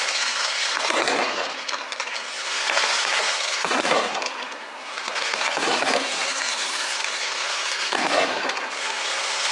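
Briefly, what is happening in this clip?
Aerial firework shells bursting in a dense, continuous barrage, many sharp bangs overlapping with a steady crackle.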